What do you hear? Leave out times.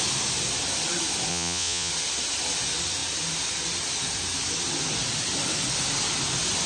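High-pressure wash lance at a self-service car wash spraying water onto a car's body, a steady hiss with no breaks.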